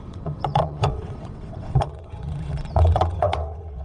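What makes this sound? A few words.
wind noise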